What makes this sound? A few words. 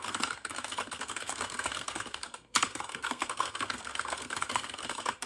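keyboard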